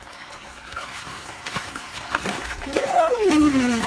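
Wading into a shallow creek: water splashing and sloshing around feet, growing louder through the second half. Near the end a person lets out one drawn-out exclamation that rises and then falls in pitch.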